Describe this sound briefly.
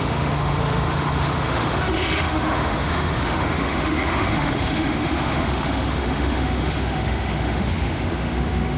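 Diesel engine of a loaded Ashok Leyland lorry running slowly round a hairpin bend, growing louder as it comes closer.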